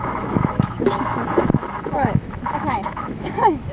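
Tent poles clacking and knocking together as they are handled and fitted into place, a handful of sharp clicks in the first two seconds.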